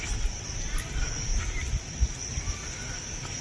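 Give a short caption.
Chicken being mixed by hand into its spice marinade, giving soft low thumps.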